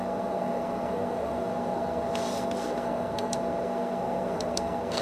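Steady low hum of a running computer's fan, with a few faint, sharp mouse-button clicks, some in quick pairs.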